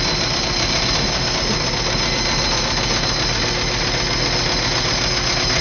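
Commercial front-loading washing machines running: a steady, loud mechanical drone with thin high-pitched tones held throughout.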